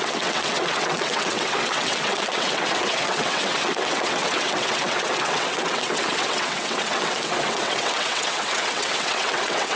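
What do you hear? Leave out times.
Hailstones and rain pelting down, a loud, dense hiss of countless small hits.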